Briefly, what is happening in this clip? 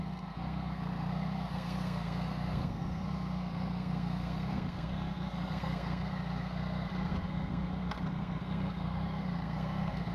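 Yamaha MT-09's three-cylinder engine idling steadily through a replica Akrapovic exhaust.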